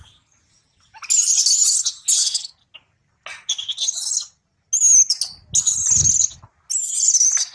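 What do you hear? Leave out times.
Infant long-tailed macaque crying, begging its mother for food.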